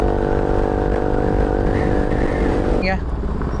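Motorcycle engine running at steady cruising revs, with wind rumble on the handlebar-mounted camera's microphone. The engine note eases off about three seconds in.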